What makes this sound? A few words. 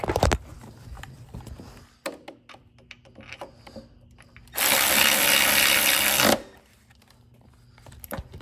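power drill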